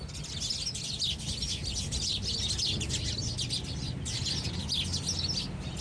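Many small birds chirping rapidly and continuously in a dense chorus, over a steady low rumble.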